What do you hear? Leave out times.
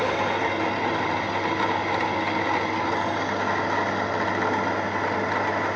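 Milling machine running steadily while a 3 mm end mill cuts a small square pocket into a metal slide valve. It makes a continuous machine hum with a strong low tone, unchanging throughout.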